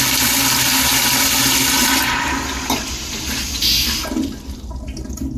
Sound effects > Objects / House appliances
WATRPlmb-Samsung Galaxy Smartphone, CU Toilet, Flush, Short Air Tank Fill Nicholas Judy TDC
A toilet flushing. Recorded at Johnston Willis Hospital.
air-tank, fill, flush, Phone-recording, short, toilet